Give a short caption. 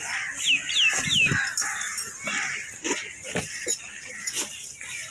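Birds calling: short chirps.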